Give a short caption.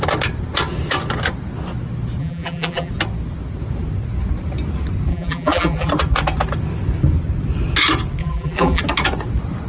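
Screwdriver and the small metal brackets and screws of saddlebag filler panels being handled and fitted: scattered metallic clicks, taps and rattles coming in clusters, over a low steady hum.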